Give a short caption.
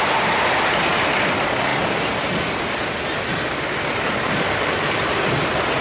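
A column of tracked armoured vehicles, self-propelled howitzers among them, driving past with engines and tracks running.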